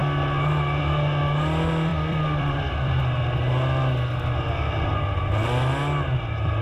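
Supercharged four-cylinder engine of an Ariel Atom 2 heard from on board, pulling hard through an autocross course. Its pitch drops and climbs as the driver lifts and gets back on the throttle, with a sharp drop and climb about five seconds in.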